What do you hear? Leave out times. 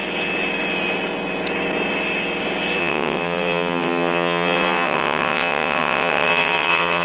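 Race car engines running and revving, their pitch rising and falling several times.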